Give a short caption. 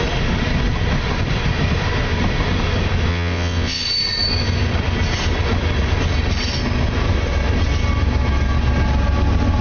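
Loaded coal train of hopper cars rolling past close by, a steady heavy rumble of wheels on the rails.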